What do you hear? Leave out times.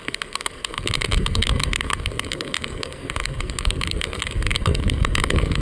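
Heavy rain falling, with drops striking close to the microphone as dense, irregular taps.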